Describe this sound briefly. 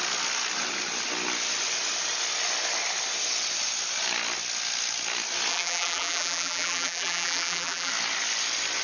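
Tornador compressed-air cleaning gun blowing air and cleaning solution over an engine bay: a loud, steady hiss with a steady mechanical hum underneath.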